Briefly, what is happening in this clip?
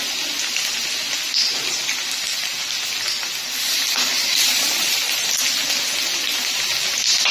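Hot oil sizzling steadily as chicken-potato cutlets shallow-fry in a pan.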